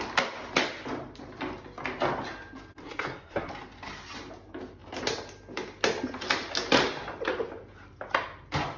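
Plastic wrapping being pulled and crinkled off a new wok: an irregular run of crackles and rustles.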